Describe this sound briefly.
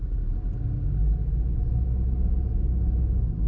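A car driving on city streets: a steady low rumble of road and engine noise.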